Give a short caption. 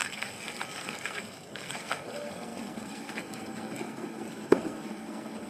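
Cardboard rustling and scraping against a solar panel.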